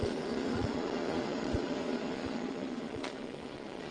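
Steady rushing background noise from a film's soundtrack playing over loudspeakers in a small room, with a few soft low thumps; it drops away just after the end.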